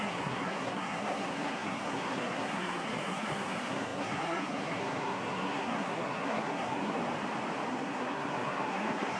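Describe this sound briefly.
Steady rushing noise of heavy surf whipped up by an approaching typhoon, mixed with road traffic, with no voices.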